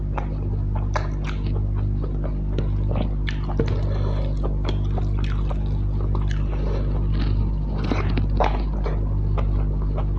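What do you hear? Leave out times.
Close-up chewing and mouth sounds of a person eating soya chunk pulao and curry by hand: wet smacking and many small clicks, over a steady low hum.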